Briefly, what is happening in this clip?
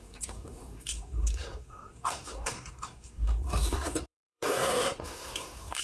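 Close-miked eating sounds: biting and chewing chicken feet in gravy, with short wet clicks and smacks and a few dull thumps.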